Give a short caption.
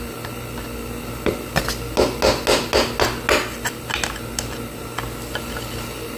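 A screwdriver and a flat metal tool scraping, prying and tapping at a grime-caked spring and bolts on the engine block: runs of sharp metal clicks.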